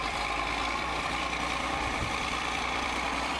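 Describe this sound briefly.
John Deere 4630 tractor's turbocharged six-cylinder diesel engine running as the tractor drives past.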